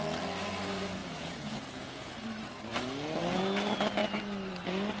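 Several compact demolition-derby cars' engines revving, their pitch rising and falling, with tyre noise and a couple of sharp bangs as the cars ram each other.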